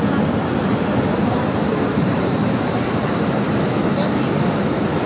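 Steady rush of a Manly ferry's propeller wash churning the harbour water behind the stern as the ferry pulls away from the wharf.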